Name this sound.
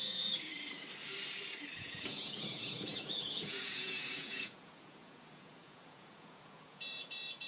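robot servos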